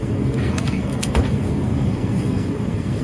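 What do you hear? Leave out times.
Steady low rumble of a supermarket aisle while a wire shopping cart is loaded.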